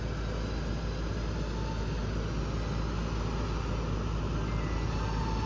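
An off-road vehicle's engine running steadily, a low even rumble with no change in pitch.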